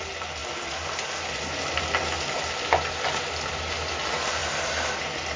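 Peas and chopped tomatoes sizzling steadily in hot ghee in a steel pot, with a few faint clicks about a half, one and a half and two and a half seconds in.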